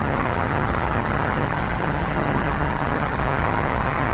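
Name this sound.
jet engine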